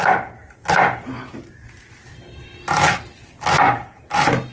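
Broad-bladed kitchen knife chopping a red onion on a wooden cutting board: about six sharp chops, with a pause of about a second and a half in the middle.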